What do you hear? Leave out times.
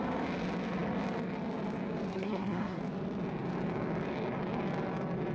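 Jet noise from the F-15J Eagle's twin F100 turbofans in afterburner.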